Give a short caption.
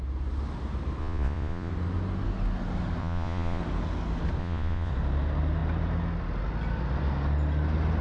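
Heavy diesel engines of dump trucks and an asphalt paver running, the engine note shifting in pitch now and then. Strong wind buffets the microphone throughout.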